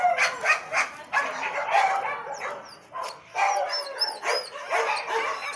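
Dogs tied to a kennel gate barking and yelping over and over in short repeated bursts: the distressed calls of freshly abandoned dogs.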